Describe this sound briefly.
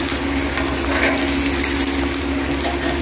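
A jaggery-and-flour pancake frying in oil on a hot tava, with a steady sizzle and small scattered pops over a constant low hum.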